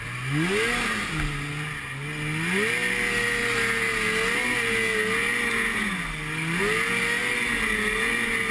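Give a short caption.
Two-stroke snowmobile engine working through deep snow.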